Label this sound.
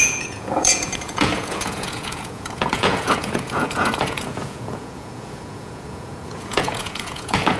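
stirring utensil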